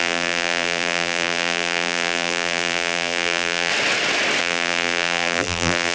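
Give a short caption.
Ground fountain firework burning.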